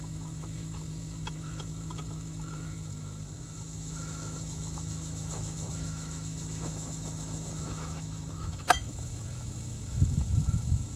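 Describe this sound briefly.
Hand work on a drum handbrake shoe assembly: faint metallic ticks from the return spring and hand tools.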